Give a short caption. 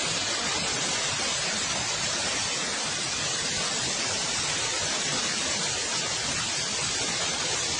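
Steady rushing noise of a fast-flowing muddy flood torrent.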